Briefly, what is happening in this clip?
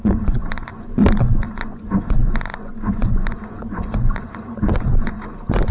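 Single-blade paddle strokes driving an outrigger canoe (va'a): the blade catching and pulling through the water with splashing in a steady stroke rhythm.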